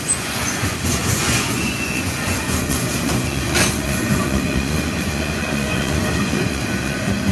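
Freight train's hopper wagons rolling past close by: a steady rumble of steel wheels on the rails, with a faint high wheel squeal from about one and a half seconds in.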